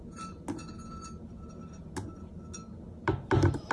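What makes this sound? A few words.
dog food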